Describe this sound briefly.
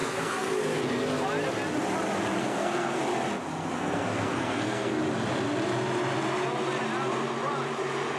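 Several dirt-track Modified race cars running laps together. Their engines are loud and continuous, the pitch rising and falling as they accelerate and lift.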